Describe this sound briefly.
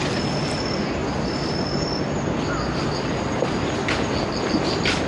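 Insects in the roadside undergrowth singing in high, steady trills, which later break into short pulsed chirps. The light scuffs of footsteps on the paved path are heard now and then.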